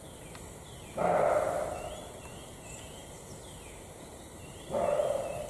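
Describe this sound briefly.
European roe deer barking.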